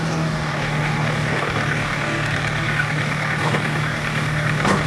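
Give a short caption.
Engine of a yellow tractor-loader running steadily as it drives with a front snow-plow blade.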